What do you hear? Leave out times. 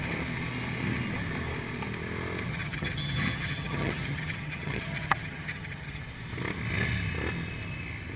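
Motorcycle engine heard from the bike itself, its pitch rising and falling as the rider accelerates and eases off in traffic.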